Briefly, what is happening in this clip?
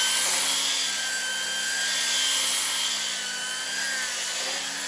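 Electric angle grinder fitted with a sanding disc, running as it sands a solid-wood tabletop, with the disc rubbing across the wood grain.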